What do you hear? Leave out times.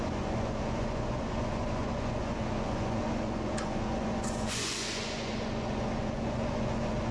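A heavy truck tractor's diesel engine running steadily at idle while parked, with a constant low hum and rumble.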